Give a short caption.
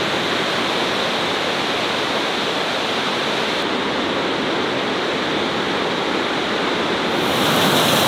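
Ocean surf breaking and washing up the shore, a steady rushing noise.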